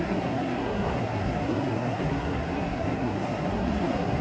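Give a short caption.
Ocean surf breaking on a beach: a steady, even rush of waves.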